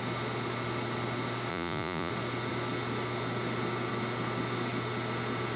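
Steady machine noise from an electric motor or fan running, a constant hiss with a hum and a few fixed tones, starting abruptly just after the start. Near the end the low hum drops away and a higher tone comes up.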